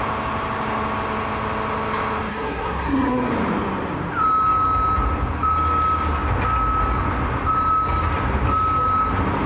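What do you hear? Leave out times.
Front-loader garbage truck emptying a dumpster: the diesel engine runs up under load while the hydraulic forks lift the dumpster over the cab, with a steady whine and a few sharp metal bangs.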